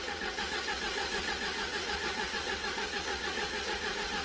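1987 Porsche 944S's 16-valve four-cylinder engine cranking on the starter with an even, rhythmic pulsing. It turns over but does not fire.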